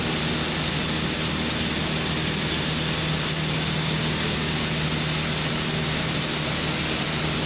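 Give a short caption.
Thruster T600N microlight's engine droning steadily in flight under a heavy rush of wind noise.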